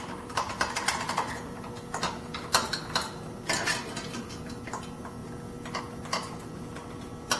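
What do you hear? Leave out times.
Hand screwdriver driving machine screws into the threaded holes of a metal display-rack base: irregular clicking and scraping of the tool on the screws, in runs with short pauses.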